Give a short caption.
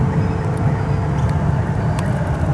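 Steady low outdoor background rumble with a few faint clicks.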